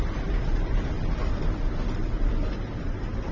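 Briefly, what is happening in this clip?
Diesel engine of a state transport bus running steadily while under way, with road noise, heard from inside the bus.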